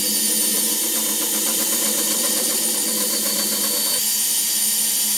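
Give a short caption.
Handheld rotary tool spinning a small steel wire-wheel brush against the handles of a pair of side cutters, scrubbing off rust.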